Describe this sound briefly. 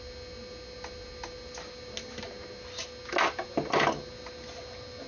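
Handling noise from a badminton racket on a Yonex ES5 Pro stringing machine.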